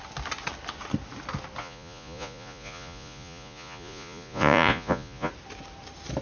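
Oracle cards shuffled by hand on a cloth: a run of light clicks and slides as card edges knock together, with one louder, brief swish a little under five seconds in as the cards are swept together.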